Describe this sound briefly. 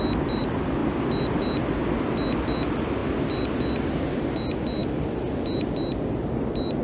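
DJI Mini 2 remote controller giving its return-to-home and landing alert.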